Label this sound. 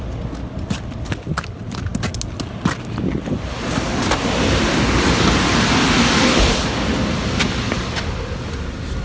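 car door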